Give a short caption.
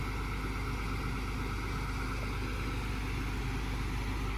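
Bulk feed truck unloading pig feed: the unloading boom and truck engine run with a loud rushing noise of feed pouring from the spout into a bin.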